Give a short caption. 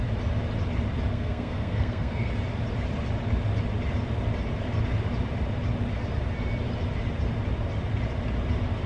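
Steady low rumble of road and engine noise inside a moving car's cabin.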